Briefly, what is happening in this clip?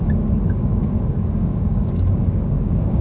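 Steady low rumble of a car's engine and tyres on the road, heard from inside the cabin while driving in city traffic, swelling a little at times. A few faint clicks and two short runs of light ticking sound over it.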